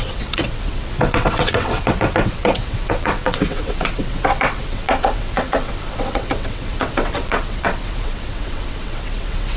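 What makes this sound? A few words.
Lego bricks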